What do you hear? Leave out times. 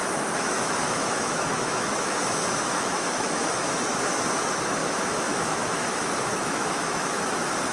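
Steady rush of water pouring over a dam, an even noise that does not change.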